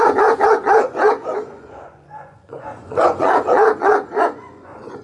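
Central Asian Shepherd Dog (Alabai) barking in two rapid runs of about five or six barks each, the second run starting about three seconds in.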